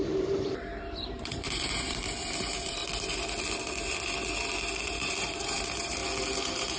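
A couple of sharp clicks about one and a half seconds in, then an electric welding arc crackling steadily.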